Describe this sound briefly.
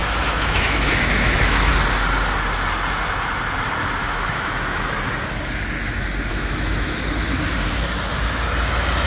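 Cars driving past on a flooded, rain-soaked road, their tyres hissing and splashing through the standing water along the kerb.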